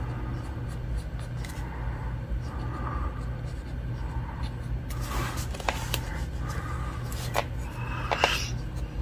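Pencil scratching on sketchbook paper as lines are drawn along a plastic ruler, with a few sharp clicks between about four and a half and eight and a half seconds in as the ruler is handled and moved.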